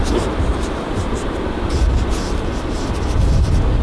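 A large bamboo-handled ink brush swishing across butcher paper in several short strokes, over a steady low rumble.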